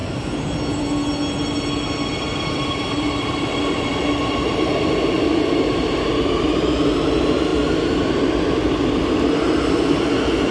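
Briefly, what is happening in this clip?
Madrid Metro Line 8 train pulling out of an underground station, accelerating. Its motor whine, in several tones, rises steadily in pitch over the rumble of the train on the rails.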